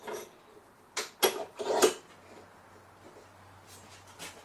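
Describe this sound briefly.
Sharp clanks and knocks of steel sash clamps being adjusted and tightened against a glued-up panel of scaffold boards.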